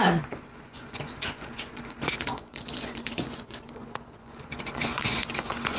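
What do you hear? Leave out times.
Plastic candy packaging being handled.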